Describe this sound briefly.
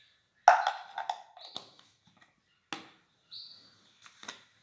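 Metal spoon knocking and clinking against a ceramic bowl and spice container as spices are added, several separate strikes with short ringing.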